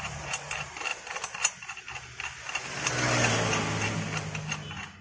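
Light metallic clicks and ticks as a steel bolt is screwed by hand into a re-tapped thread. About three seconds in, a vehicle engine comes up louder, runs steadily for about two seconds and then fades.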